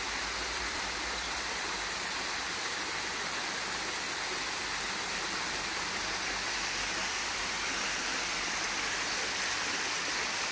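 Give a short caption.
Water pouring over a low stone weir in a shallow stream.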